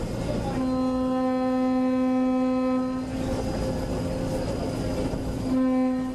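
Excursion train's locomotive horn heard from aboard a passenger car: one long blast starting about half a second in, then a short blast near the end, over the low rumble of the train rolling on the rails. It is the long-long-short-long signal blown for a road crossing.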